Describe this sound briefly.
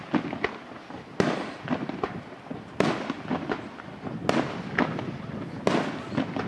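Aerial firework shells bursting in quick succession.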